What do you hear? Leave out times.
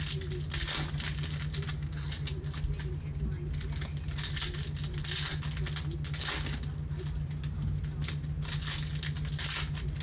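Foil trading-card packs being crinkled and torn open by gloved hands, with the cards inside shuffled: irregular crinkling and tearing rustles, with a few sharper rips.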